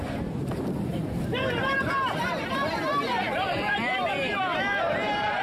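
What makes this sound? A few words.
voices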